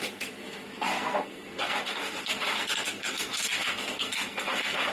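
Small metal screws clicking and rattling as they are picked through and handled on a tabletop: a short cluster about a second in, then a dense, irregular run of light clicks.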